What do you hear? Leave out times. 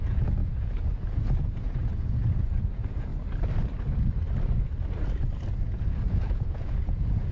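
Wind buffeting the camera microphone with a heavy low rumble and scattered clicks.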